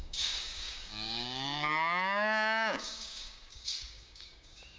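A cow mooing once: one long call of about two seconds that rises in pitch and breaks off sharply. A bird chirps briefly near the end.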